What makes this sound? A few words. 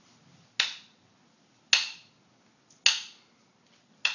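beat clicks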